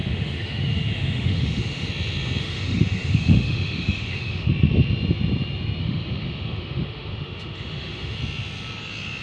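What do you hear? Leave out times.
A distant engine running steadily with a wavering high whine.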